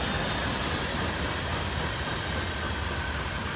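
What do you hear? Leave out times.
Freight train's cars rolling past, their steel wheels rumbling and clicking steadily on the rails.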